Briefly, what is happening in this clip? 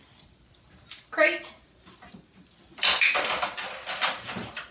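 Wire dog crate rattling and clinking as its metal door is swung and handled, with a large dog shifting about inside the crate.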